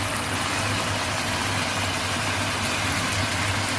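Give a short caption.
Steady hiss with a constant low hum underneath from stovetop cooking: a pan of mackerel simmering in tomato sauce.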